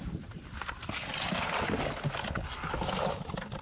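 Bucketful of freshly caught hassa and tilapia tipped into a plastic cooler: a sliding, clattering rush of wet fish for about two seconds, with wind rumbling on the microphone.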